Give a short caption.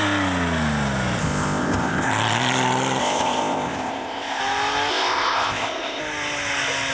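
Air-cooled flat-six of a Porsche 911 RS 3.0 rally car, revved hard up through the gears and lifted off again and again as it is driven flat out past the roadside.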